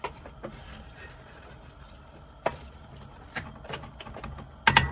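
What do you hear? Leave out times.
Scattered knocks and clanks of a wooden spoon and a lid against a metal cooking pot.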